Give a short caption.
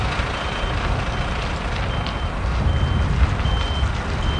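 Articulated truck reversing.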